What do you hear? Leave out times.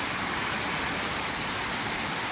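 Steady heavy rain hissing.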